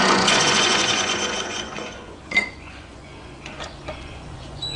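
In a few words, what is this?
drill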